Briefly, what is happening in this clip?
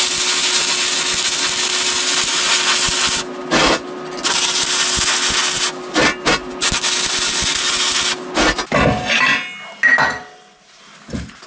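Workshop tool noise while metal parts are fitted.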